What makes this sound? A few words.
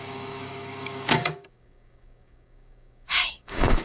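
thud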